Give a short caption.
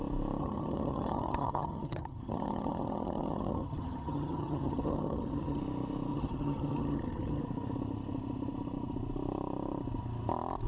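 Pit bike's single-cylinder four-stroke engine ridden hard, its pitch rising and falling again and again as the rider opens and shuts the throttle and changes gear.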